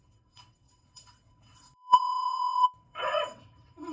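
Censor bleep: a loud, steady 1 kHz beep lasting just under a second, about two seconds in, with the rest of the audio muted around it. Before it come faint crunching clicks of dry noodles being eaten, and a voice starts just after it.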